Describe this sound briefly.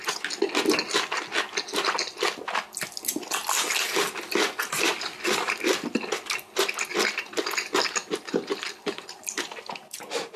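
Close-miked eating of jjamppong noodle soup: wet chewing with crisp crunches of bean sprouts.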